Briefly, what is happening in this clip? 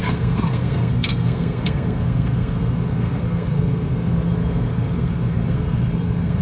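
Light metallic clicks and clinks of hand tools working on a Mack MP8 diesel engine's exposed rocker arms and injectors, scattered through.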